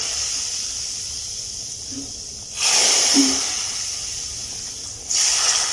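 Hot tempering oil with cumin and nigella seeds hitting a pot of chicken-chickpea curry, sizzling with a sharp hiss. The sizzle dies down, then flares up again twice, about two and a half seconds in and near the end, as more of the hot oil goes in.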